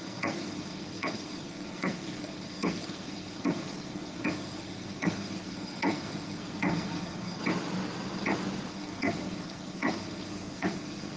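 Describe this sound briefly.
Amiga 1000's internal 3.5-inch floppy drive reading a disk track by track.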